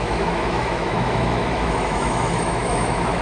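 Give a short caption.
Singapore MRT train running between stations, heard from inside the carriage: a steady rumble of wheels on the rails and running gear at an even level.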